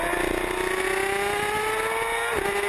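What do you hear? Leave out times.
Sport motorcycle engine at high revs on a race track, heard from onboard. Its pitch climbs under acceleration, dips briefly at each gear change and falls away under braking into corners, rising and falling over and over.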